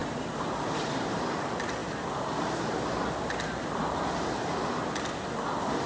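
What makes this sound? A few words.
rowing machine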